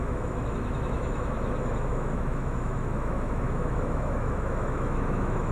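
Steady outdoor background noise: an even hiss and low rumble with no distinct events.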